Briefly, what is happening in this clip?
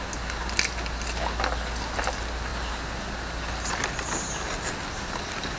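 Coconut palm leaflets rustling and crackling as they are handled and woven, a few short crackles scattered through, over a steady low rumble.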